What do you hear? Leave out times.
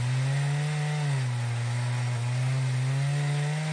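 A 68cc Sachs Dolmar 120si two-stroke chainsaw running under load, ripping a slab along a log in an Alaskan chainsaw mill.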